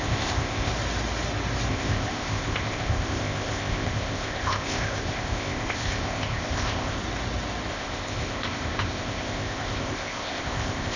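Meat, onions and tomato sauce sizzling in a hot frying pan as they are stirred with a wooden spoon, with a few light taps and scrapes of the spoon, over a steady low hum.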